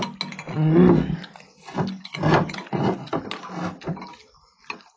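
Metal spoons clicking and scraping against glass bowls in quick, uneven strokes as two people eat fast, mixed with a voice.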